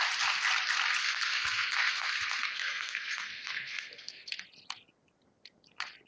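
Applause from a crowd in a hall: dense clapping that fades out about four seconds in, then a few scattered single claps.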